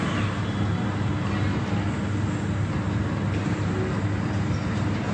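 Steady low hum of bowling-centre machinery, with a short sharp knock near the end.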